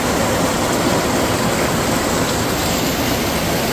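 Creek water rushing through a narrow rock channel in a cave, a steady unbroken noise.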